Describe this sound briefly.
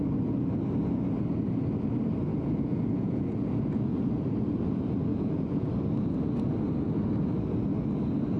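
Steady roar inside the passenger cabin of a Boeing 737-700 on approach with flaps extended: its CFM56-7B turbofan engines and the rushing airflow.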